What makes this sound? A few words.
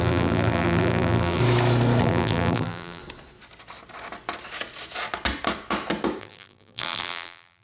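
nail gun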